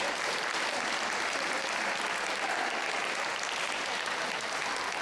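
Crowd applauding steadily, a dense patter of many hands clapping.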